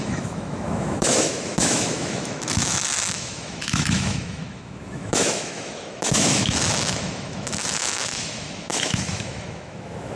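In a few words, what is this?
fireworks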